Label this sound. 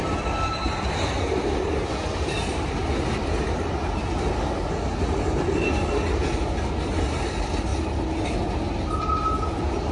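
train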